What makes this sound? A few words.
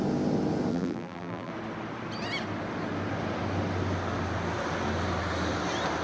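marina ambience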